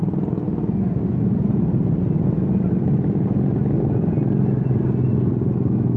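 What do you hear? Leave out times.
Road traffic of motorcycles and cars crossing the railway tracks, running over a steady low engine hum.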